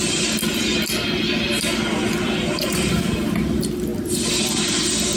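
A mouth chewing a cooked grasshopper: about six small, sharp clicks at irregular spacing, the loudest a little over half a second in, over a steady low hum.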